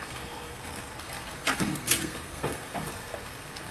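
Eggs frying on a flat-top griddle, a faint steady sizzle, with a few soft knocks of handling around the middle.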